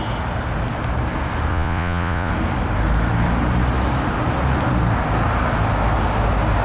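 Outdoor ambience: wind rumbling on the microphone over a steady hiss, the rumble growing stronger about three seconds in.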